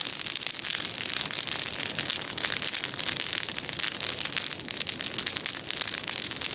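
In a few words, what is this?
bonfire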